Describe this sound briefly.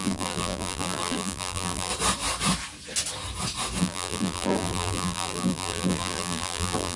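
Rapid, rhythmic scraping strokes of food being worked by hand.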